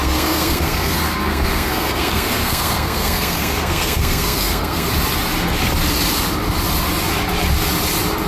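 Spray mop pad rubbing in repeated back-and-forth strokes across a hard floor, over the steady hiss of an air purifier running on high.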